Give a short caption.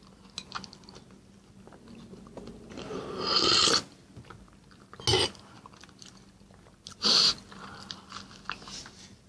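Close-up eating sounds of a person taking spoonfuls of soup and chewing them with bread, in about ten short bursts separated by quiet gaps.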